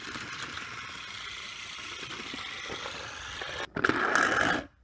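Small motor of a toy train running, with a steady whirring rattle of its gears. It grows louder for about a second near the end and then cuts off suddenly.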